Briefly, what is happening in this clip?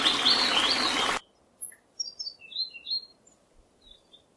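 Water splashing steadily from a miniature pump's straw outlet into a toy pond.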